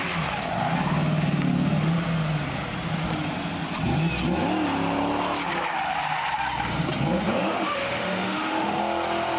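Fox-body Ford Mustang GT's 5.0 V8 revving during a burnout, its rear tyres spinning and squealing on asphalt as it drifts in circles. The engine pitch rises and falls again and again.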